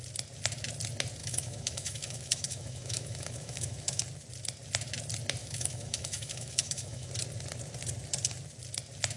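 Wood fire in a fireplace crackling, with frequent irregular sharp pops over a steady low rumble of the burning logs.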